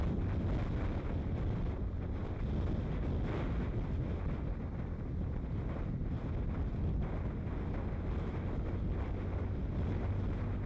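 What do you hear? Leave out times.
Wind buffeting the microphone of a camera mounted on a moving vehicle, a loud steady rumble with a low drone underneath from the vehicle and road.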